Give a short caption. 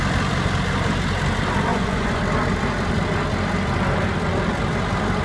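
A 2000 Ford F-350's 7.3 Power Stroke V8 turbo diesel idling steadily, with a thin high whine over the low rumble.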